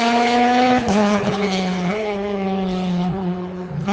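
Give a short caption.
Rally car engine at full throttle.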